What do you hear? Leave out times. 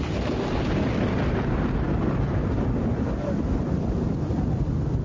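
Thunder rumbling continuously.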